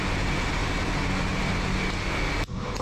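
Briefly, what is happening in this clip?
Steady low mechanical rumble and hum of workshop machinery, with a few brief knocks.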